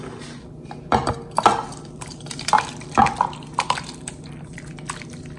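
A cooking utensil knocking and scraping against a pan and bowl as a saucy taucho stir-fry is scooped into a bowl, with five or six sharp clinks between about a half and three and a half seconds in.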